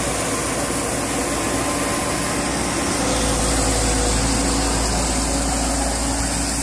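JCB JS140 tracked excavator's diesel engine running steadily at working speed, with a deeper rumble from about three seconds in as the machine swings its arm.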